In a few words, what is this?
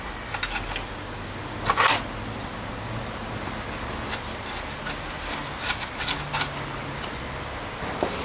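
chainring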